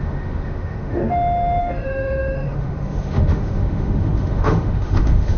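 Baltimore Metro subway train standing at the platform with a steady hum. About a second in, a two-note descending door chime sounds, followed by several sharp knocks as the sliding doors close.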